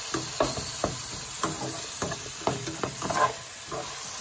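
A slotted spatula scraping and knocking against a metal frying pan as vegetables are stirred in hot oil, in irregular strokes about two a second. A faint steady sizzle of frying runs underneath.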